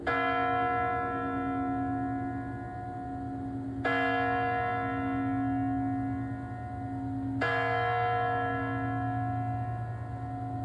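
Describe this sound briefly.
The Spasskaya Tower clock bell of the Moscow Kremlin striking midnight.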